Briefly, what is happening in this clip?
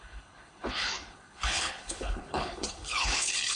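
Trading-card packs being opened and the cards handled: wrappers crinkling and cards rustling against each other in short, irregular bursts.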